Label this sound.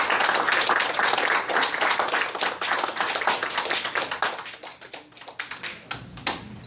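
audience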